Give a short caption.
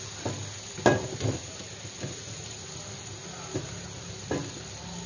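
Shrimp and bell peppers sizzling in a frying pan, with sharp metal clanks and knocks from a wok being set on the gas stove's grate and a spatula against the pan.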